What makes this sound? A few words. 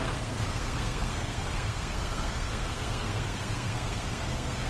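water splash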